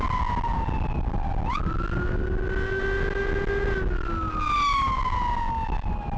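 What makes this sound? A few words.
siren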